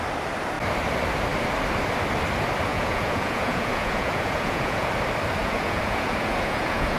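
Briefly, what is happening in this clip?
Mountain creek rushing over rocky cascades.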